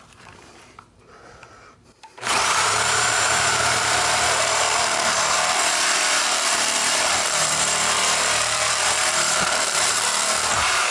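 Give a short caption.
Reciprocating saw cutting through the nails between a wooden stud and its bottom plate.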